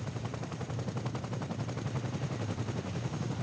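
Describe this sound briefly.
Boeing CH-47F Chinook helicopter's tandem rotors beating in a rapid, steady chop.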